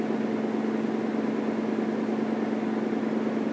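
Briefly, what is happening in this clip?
A small electric fan running with a steady whirring hum and an even low drone.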